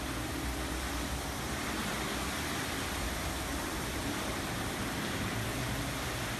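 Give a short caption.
Peco car wash tunnel brushes spinning: the wrap-around side brushes and top brush turn steadily, giving an even rush of noise over a low, steady motor hum.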